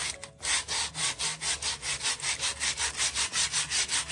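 A sheet of coarse 60-grit sandpaper rubbed by hand over the bare wooden slats of a craft crate, in quick, even back-and-forth strokes, about six a second, smoothing the rough wood.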